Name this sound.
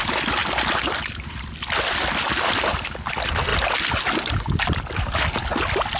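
water splashing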